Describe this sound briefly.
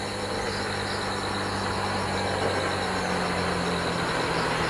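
Steady high-pitched shrilling of insects with scattered short chirps.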